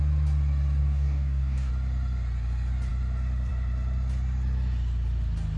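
Toyota Land Cruiser 70-series pickup's engine running steadily at low revs as the truck creeps over rough ground, a deep steady rumble that eases slightly near the end.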